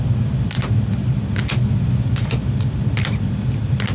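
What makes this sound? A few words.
plastic clicks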